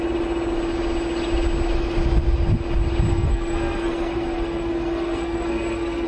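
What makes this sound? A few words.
train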